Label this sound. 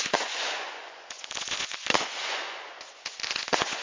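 fireworks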